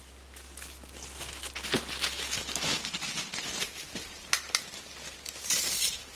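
Footsteps in rubber boots crunching and scuffing on loose crushed-stone gravel, as irregular steps.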